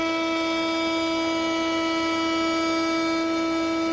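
Router in a router table running at speed, a steady high-pitched whine that holds the same pitch throughout.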